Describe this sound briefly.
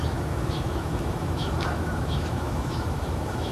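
Outdoor park ambience: small birds chirping here and there over a steady low rumble.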